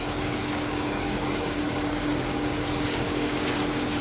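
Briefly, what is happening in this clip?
HDPE pipe shredding and washing line running: a loud, steady hum of electric motors and conveyors, with a few constant tones over a continuous hiss.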